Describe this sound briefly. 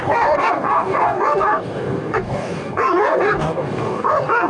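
A large guardian-breed dog barking over and over, in quick runs of several barks with short pauses between them.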